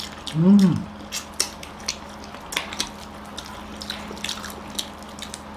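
Wet chewing and lip-smacking of people eating roasted chicken pieces with their hands, heard as a run of short clicks. About half a second in comes a brief hummed voice sound that rises and falls in pitch.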